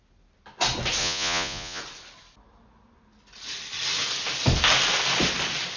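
Bundles of dry spaghetti cracking and snapping under a pulled rope, in two long crackling spells: the first starts suddenly about a second in and dies away, the second builds from about three and a half seconds with a couple of heavier thumps.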